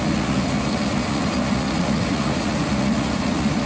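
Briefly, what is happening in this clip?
Sonofresco fluid-bed coffee roaster running: the hot-air blower gives a steady hum and whoosh while the beans tumble in the glass chamber. The beans are still in the early drying stage, turning from green to yellow, so no cracking is heard yet.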